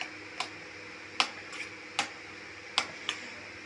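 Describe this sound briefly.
Steel spoon clinking against a stainless steel bowl while stirring curd into cooked rice.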